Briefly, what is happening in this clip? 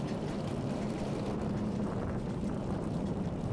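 Brimont 8.4-tonne manure spreader running empty behind a tractor: its rotating beaters and floor chain conveyor clatter with many light metallic clicks over the tractor engine's steady running.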